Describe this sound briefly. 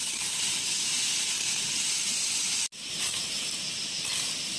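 Hand sickle slicing through tall grass stalks in short, irregular strokes, each a sharp swish or snap, with the rustle and crackle of grass being gathered and pulled.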